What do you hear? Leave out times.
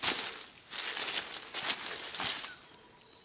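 Wild junglefowl flapping and struggling against dry leaf litter while held by hand.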